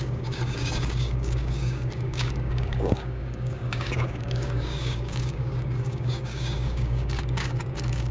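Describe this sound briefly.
Repeated scraping, crackling and clicking as a gloved hand pulls at foam-insulated refrigerant pipes and wiring in a ceiling space, over a steady low hum.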